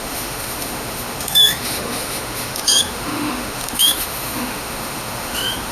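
Persian kitten, four to five weeks old, giving short high-pitched mews with a wavering pitch: a loud one about one and a half seconds in, two more a second or so apart, and a fainter one near the end.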